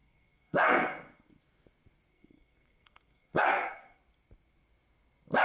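A Lhasa Apso barking: three single barks spaced two to three seconds apart, each starting suddenly and dying away within about half a second.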